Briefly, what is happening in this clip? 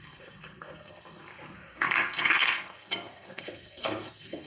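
A perforated steel ladle stirring sambar masala into the vegetables in a cooking pan.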